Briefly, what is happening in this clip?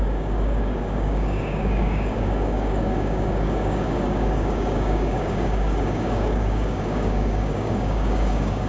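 Class 43 HST power car's diesel engine running with a steady low hum as the train draws into and stands at the platform.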